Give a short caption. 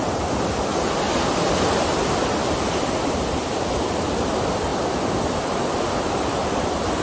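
Ocean surf breaking and washing up a sandy beach.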